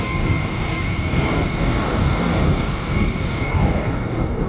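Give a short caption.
Electric motor and propeller of a Sky Eye RC FPV plane whining under throttle, heard from the plane's onboard camera over rushing wind.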